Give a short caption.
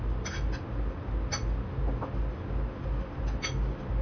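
A few light clicks and taps from hands working on the kitchen counter, over a steady low pulsing hum.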